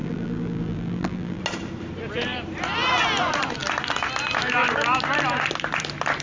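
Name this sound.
softball bat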